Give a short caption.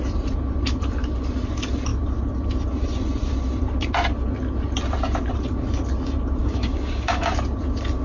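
Spoons clinking and scraping against a grill pan while food is scooped up and eaten.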